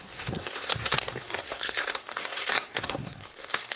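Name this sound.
packaging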